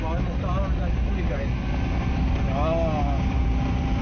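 Steady low rumble of a moving vehicle with wind noise on the microphone, overlaid by brief snatches of a person's voice, once just after the start and again about three seconds in.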